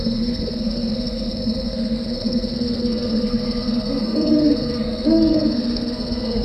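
Night ambience: insects trilling steadily in a fast pulsing chirr over a steady low drone, with two low hoots from an owl about a second apart in the middle.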